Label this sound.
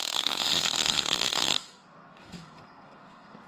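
welder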